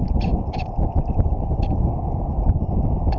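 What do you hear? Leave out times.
Wind and water noise picked up by a camera mounted on the deck of an IOM (International One Metre) model yacht under sail: a loud, muffled low rumble with scattered sharp ticks.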